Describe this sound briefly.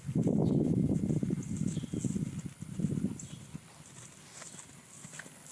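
Thoroughbred horse's hooves cantering on grass.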